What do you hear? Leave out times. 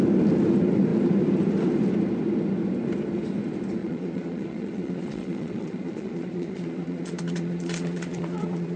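Jet airliner cabin noise during the landing roll.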